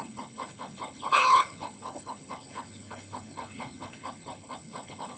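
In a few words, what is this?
chicken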